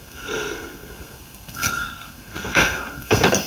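Two faint, soft puffs of breath blown through a bubble wand, sending dyed bubbles onto paper; then a sharp click about two and a half seconds in and a few lighter clicks near the end.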